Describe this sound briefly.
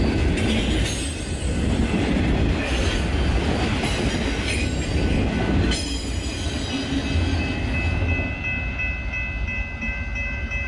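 BNSF freight train of autorack cars rolling past close by: a heavy rumble with the clack of wheels over rail joints and a high screech from the wheels.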